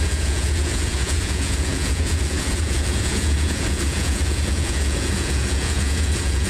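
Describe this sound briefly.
Loaded covered hopper cars of a freight train rolling past, a steady, unbroken rumble of steel wheels on the rails.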